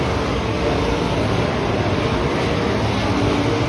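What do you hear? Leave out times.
A pack of dirt-track modified race cars running laps on the oval. Their engines make one loud, continuous blare, with pitches wavering up and down as the cars go by.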